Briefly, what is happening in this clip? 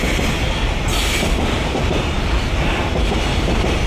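Freight train rolling through slowly, a steady low rumble of wagons on the rails with spells of high-pitched wheel squeal.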